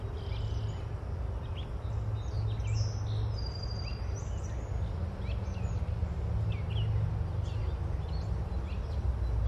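Birds chirping in many short, separate calls over a steady low rumble.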